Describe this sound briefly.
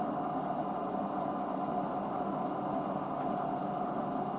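Warco GH1322 lathe running steadily with a Burnerd collet chuck on the spindle: an even motor and gear hum with a steady whine.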